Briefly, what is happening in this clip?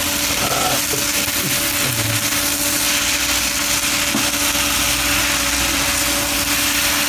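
Stir-fried glass noodles with seafood and vegetables sizzling in a frying pan as they are tossed with a wooden spatula and chopsticks, with a few light knocks of the utensils against the pan over a steady low hum.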